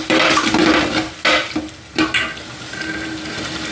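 Metal spoon stirring a wet curry in an aluminium pot: a handful of sharp scrapes and clinks against the pot in the first two and a half seconds, then quieter.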